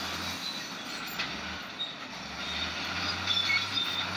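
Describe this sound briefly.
Crawler bulldozer at work: its diesel engine hums steadily under load while the steel tracks squeal and clank.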